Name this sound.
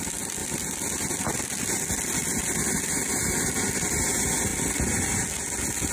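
fireworks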